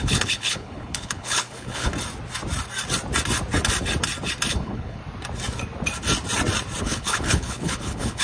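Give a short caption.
Dreadnought file worked along the freshly trimmed edge of a steel sheet-metal repair panel in repeated strokes, with a couple of short pauses. The filing blends the highs and lows of the cut edge.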